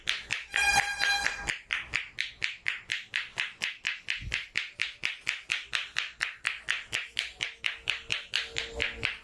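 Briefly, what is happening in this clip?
Rapid, even hand tapping in a head massage.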